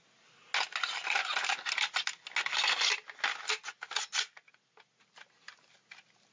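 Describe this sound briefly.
Airsoft replica of an FN SCAR rifle firing in a series of short rapid-fire full-auto bursts, the gun's vibration driving a toothbrush taped to its barrel. The bursts come irregularly.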